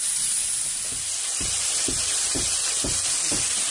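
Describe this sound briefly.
Pork pieces sizzling in hot fat in a black iron wok, turned with a perforated metal spatula.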